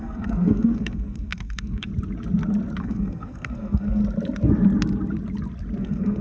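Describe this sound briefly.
Underwater sound picked up by a camera while snorkeling: a muffled, fluctuating low rumble of moving water with scattered sharp clicks.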